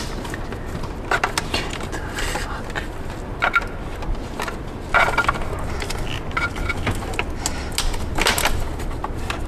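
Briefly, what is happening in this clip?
Scattered clicks, taps and light rattles of a sensor wire and plastic engine-bay parts being handled, as a new camshaft position sensor's wire is fed back through a BMW M54 engine bay.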